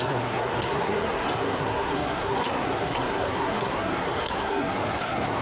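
A person chewing a mouthful of rice and fish curry, with a few sharp mouth clicks spread irregularly through it over a steady background hiss.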